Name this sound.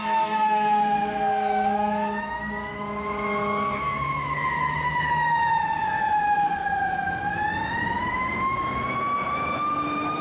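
siren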